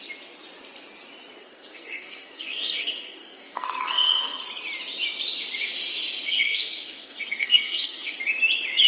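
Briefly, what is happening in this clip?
A chorus of birds singing and chirping, many short calls overlapping.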